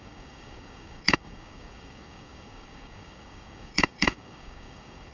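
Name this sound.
mouse click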